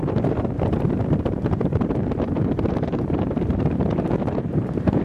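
Wind buffeting the microphone on the open deck of a moving car ferry: a steady, rough rushing.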